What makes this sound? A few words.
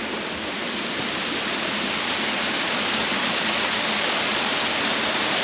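waterfall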